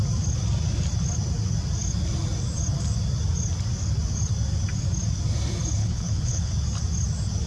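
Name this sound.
insects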